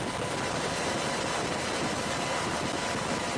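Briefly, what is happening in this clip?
AH-64 Apache helicopter's turbine engines running steadily, a constant whine over an even rush of noise, with no gunfire or rocket shots.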